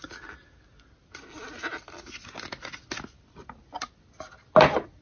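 A boxed die-cast toy car's packaging being handled and opened by hand: soft rustling and scraping with small clicks, then one loud sharp clack just before the end.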